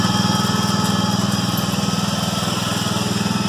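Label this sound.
lawn mower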